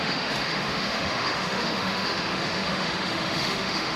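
Steady, even machine hum and background din from a small horse carousel as it turns, with no distinct events.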